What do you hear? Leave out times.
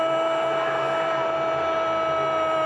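Stadium crowd cheering a goal.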